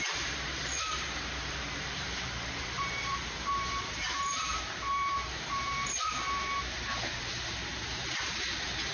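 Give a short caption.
Heavy diesel trucks running at low speed through a tight hairpin, with many short, sharp air-brake hisses.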